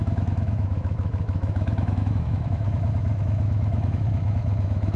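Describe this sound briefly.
Cruiser motorcycle engine running steadily at low speed, heard from the rider's seat as a constant low drone.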